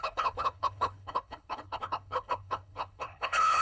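Chickens cackling: a fast run of clucks, about six a second, with a longer drawn-out squawk near the end.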